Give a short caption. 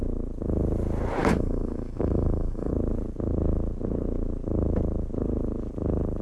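Kitten purring close up, a low rumble that swells and fades in a steady rhythm with each breath in and out.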